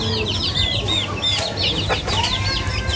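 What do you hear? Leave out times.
Chickens clucking, over a constant stream of quick, high chick peeps.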